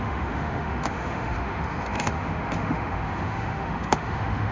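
Steady rumble of road traffic with a few sharp clicks and knocks, the loudest about four seconds in.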